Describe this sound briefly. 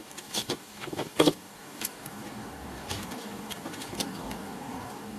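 Chicken wire being handled and worked with pliers: scattered sharp metallic clicks and rattles of the wire mesh over a low steady hum.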